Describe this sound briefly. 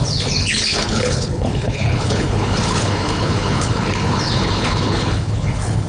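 Caged lovebirds chirping.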